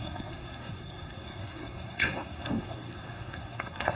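Wire potato masher pressed into boiled potatoes and milk in an enamelled cast-iron pot: a sharp metal clink against the pot about two seconds in, followed by a wet squelch, and softer knocks near the end.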